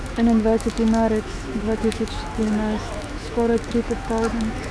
Secret listening to Eurydice, Celje, Slovenia - reading poems with raindrops
reading fragmented poems of my own realities (Petra Kapš)
last few minutes of one hour reading performance Secret listening to Eurydice 13 / Public reading 13 / at the Admission free festival.